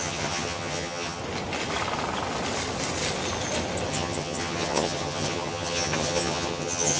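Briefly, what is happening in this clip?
Forest ambience: small birds chirping and calling again and again over a steady background hiss.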